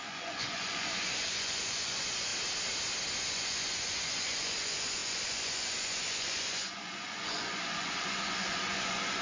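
Loud, steady hiss of steam escaping from a steam locomotive. It breaks off briefly about six and a half seconds in, then resumes.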